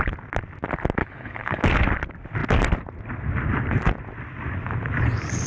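Whitewater crashing over a kayak's bow-mounted camera as it is buried in a big river rapid: a muffled rush of water with many sharp splashes. About five seconds in, the sound opens up as the camera comes back out of the water.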